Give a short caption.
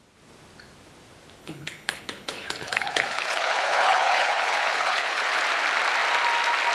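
Concert audience applauding.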